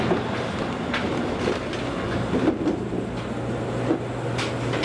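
Refrigeration unit of a fish dry-ageing cold room running: a steady electric hum with an even rush of blowing air, broken by scattered short knocks and clicks.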